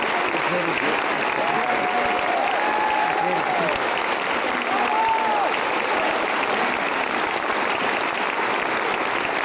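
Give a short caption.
Audience applauding steadily and loudly in a concert hall.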